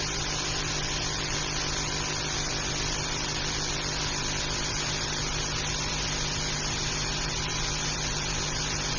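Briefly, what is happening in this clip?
Steady loud hiss with a buzzing electrical hum and no other sound: the noise of a silent archive film's blank soundtrack.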